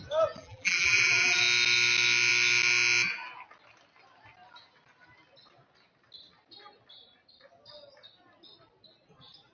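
Gym scoreboard horn sounding once for about two and a half seconds, starting about half a second in, as the game clock hits zero to end the first half. A sharp thump comes just before it, and after it short high squeaks of shoes on the court come and go over faint crowd noise.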